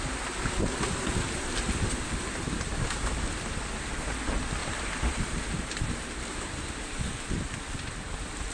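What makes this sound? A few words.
wind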